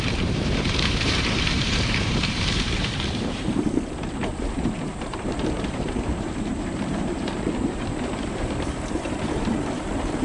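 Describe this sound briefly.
Bicycle tyres crunching over gravel.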